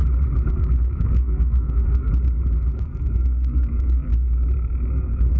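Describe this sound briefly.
Mountain bike riding fast over paved lanes and dirt tracks, heard through a handlebar- or helmet-mounted GoPro Hero3: a loud, steady low rumble of wind buffeting and tyre noise, with fine rattling clicks from the rough ground.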